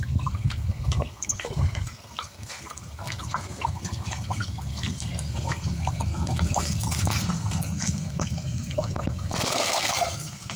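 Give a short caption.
Small drips and trickling of water in a garden pond, over a low rumble on the microphone.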